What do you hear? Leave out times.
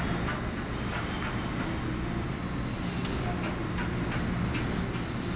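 Steady low rumble of an indoor ice rink's background noise, with a few faint clicks scattered through it.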